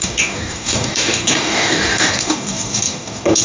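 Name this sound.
plastic bottle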